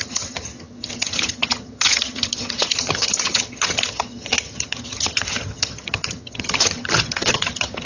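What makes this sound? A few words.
plastic bag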